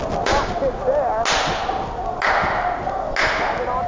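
Slow hand clapping: four single claps about a second apart.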